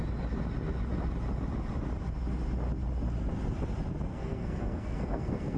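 Steady rumble of a tow speedboat's engine under wind buffeting the microphone.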